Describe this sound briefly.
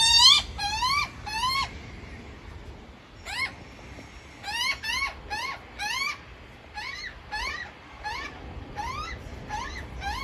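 Juvenile Australian magpie begging calls.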